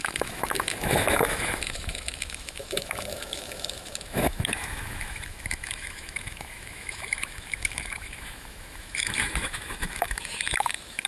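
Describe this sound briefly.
Sea water sloshing and gurgling around a waterproof camera housing as it dips under and breaks the surface, with a few sharp splashes.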